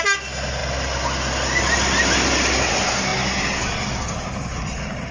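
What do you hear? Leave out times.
Scania truck with a refrigerated semi-trailer passing close by, its diesel engine running.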